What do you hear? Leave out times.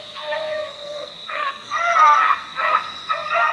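A pack of beagles baying from about a hundred yards off, many short overlapping chop-mouth notes. This is hounds giving tongue as they work a rabbit's scent trail.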